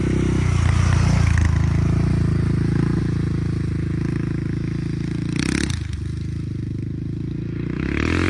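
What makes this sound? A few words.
ATV engine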